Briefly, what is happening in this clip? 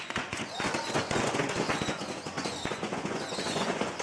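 Fireworks packed into a burning fire-lion effigy going off in a dense, continuous crackle of firecrackers and spark fountains, with repeated high whistles that fall in pitch.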